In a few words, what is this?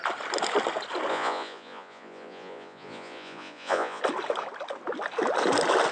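fish splashing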